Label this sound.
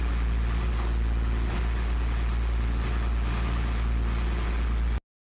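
boat engine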